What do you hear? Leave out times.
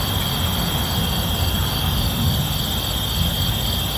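Night chorus of crickets: a steady high trill.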